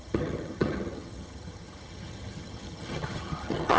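Two light taps of a cricket bat on the pitch early on, then near the end one sharp crack of the bat striking the ball, echoing in the indoor net.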